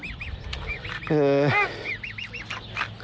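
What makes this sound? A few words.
swan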